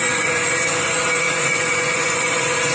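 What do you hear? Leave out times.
A TYA-10 vacuum lubricating oil purifier running with its vacuum pump and oil outlet pump switched on: a steady machine hum with several constant whining tones.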